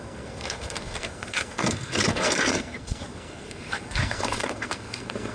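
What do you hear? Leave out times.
Handling noise from someone moving about inside a car's cab: scattered clicks and taps.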